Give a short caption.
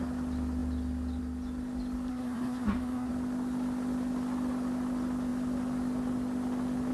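Steady machine-like hum with one strong low tone, unchanging throughout, and a few faint clicks here and there.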